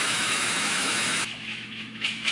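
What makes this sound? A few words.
kitchen faucet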